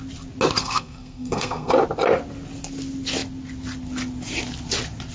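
Pink slime being stretched and kneaded by hand into a crumbly black mixture, giving sticky clicks and pops. The loudest come as a quick cluster about two seconds in, then smaller ticks follow.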